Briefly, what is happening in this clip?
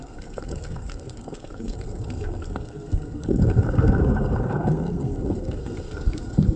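Scuba diver breathing through a regulator underwater.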